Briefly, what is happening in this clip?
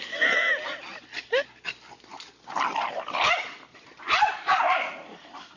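Irish red setter puppy and another puppy playing at a paddling pool: water splashing and scattered short barks and yips.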